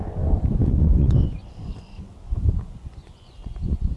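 Wind buffeting an outdoor microphone: an uneven low rumble that swells about a second in and then dies back to lighter gusts.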